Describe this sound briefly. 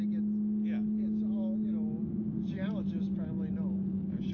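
Ferrari V8 engine heard from inside the cabin, cruising at steady revs, its pitch stepping up and down at gear changes.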